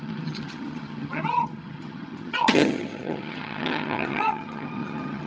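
A single loud ceremonial gun salute shot about two and a half seconds in, ringing out with a long echoing tail, between short shouted military commands.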